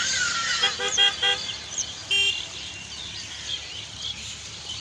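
A vehicle horn tooting: three short beeps about half a second in, then one more a second later, over steady outdoor background hiss.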